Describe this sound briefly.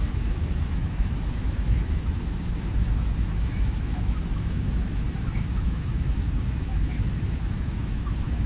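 Night insect chorus of crickets trilling steadily in a fast, even pulse, with fainter higher trills above it, over a low background rumble.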